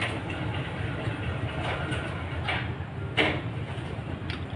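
Eating by hand from a steel plate: fingers picking through fried fish and rice, with chewing and a few sharp clicks and clinks, the loudest right at the start and just before three and a half seconds in. A steady low hum runs underneath.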